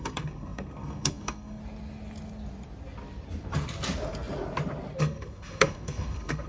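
Small flathead screwdriver turning out the screws on the plastic face of a TSI Pressura room pressure monitor: scattered small clicks, scrapes and creaks of the metal tip on the screw heads and the plastic housing.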